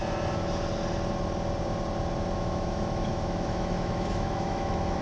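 Inside a linear-motor subway car of the Nagahori Tsurumi-ryokuchi Line: the steady hum of the train with several steady tones over a low rumble, as the train pulls out of the station.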